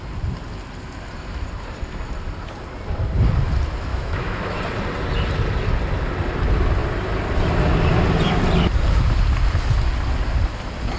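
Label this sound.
wind noise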